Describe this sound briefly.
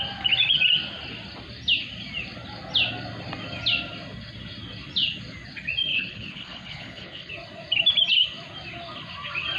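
Wild birds chirping and calling.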